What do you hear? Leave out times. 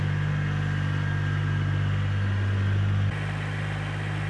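Kubota BX2680 compact tractor's three-cylinder diesel engine running steadily.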